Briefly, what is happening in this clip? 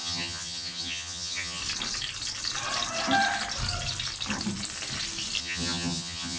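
Whole green chillies shallow-frying in mustard oil in an aluminium karahi over a low flame, a steady sizzle, with the occasional knock and scrape of a metal ladle turning them.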